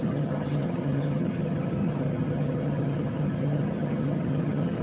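Boeing 737-800 flight simulator's cockpit sound: a steady low rumble of simulated engine and airflow noise with a steady hum running through it, the aircraft on approach with gear down and flaps 15.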